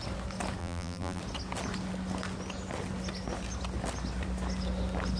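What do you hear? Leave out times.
Footsteps of a person walking on brick paving, with a bird chirping repeatedly in short high notes through most of the stretch and a steady low hum underneath.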